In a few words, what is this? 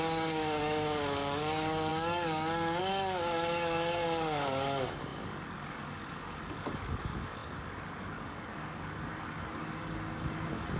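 chainsaw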